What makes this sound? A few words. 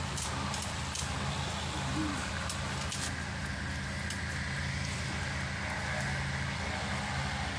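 pressure washer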